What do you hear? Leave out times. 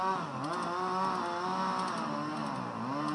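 Chainsaw cutting into a large willow trunk.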